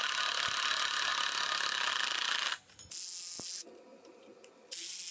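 Cordless impact driver with a 9/16 socket running nuts down onto the axle flange bolts, a loud steady rattle that stops almost three seconds in, followed by two shorter bursts.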